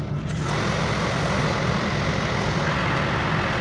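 Steady hum and rushing road noise heard from inside a city bus, growing louder about half a second in as the bus pulls away.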